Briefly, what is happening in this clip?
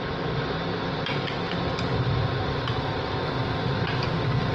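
Metal spoon stirring curry powder into water in a ceramic bowl.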